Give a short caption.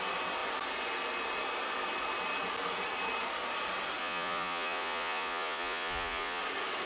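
Handheld blow dryer running steadily, blowing air onto a damp dog's coat.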